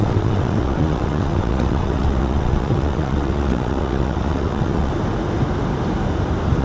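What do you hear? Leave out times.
Steady road noise of a car driving on a wet, slushy highway, heard from inside the cabin: tyre hiss on the wet pavement over a low, even hum.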